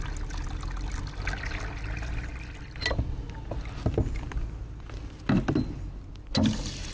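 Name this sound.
pouring liquid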